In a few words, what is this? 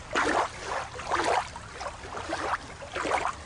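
water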